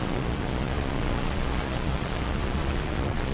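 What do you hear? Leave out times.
Ocean surf breaking and foaming waves washing in around the pier pilings, a continuous loud rush of water with a heavy low rumble of wind buffeting the microphone.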